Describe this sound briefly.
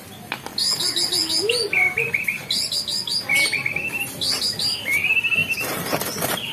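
Songbirds chirping and singing, with repeated runs of quick rising whistles.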